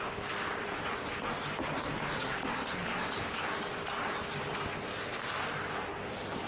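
Whiteboard eraser being wiped across a whiteboard: a run of soft rubbing strokes, with a few light clicks and knocks in between.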